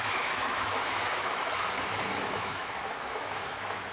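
OO gauge model train running past close by on the track, its wheels and motor making a steady rumbling rattle that fades as it moves away.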